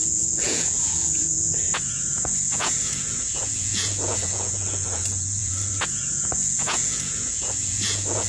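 Steady high-pitched chorus of insects chirping in tall grass, with a few faint short rustles and clicks scattered through it.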